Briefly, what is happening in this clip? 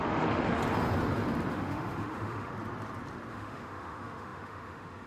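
A road vehicle passing by.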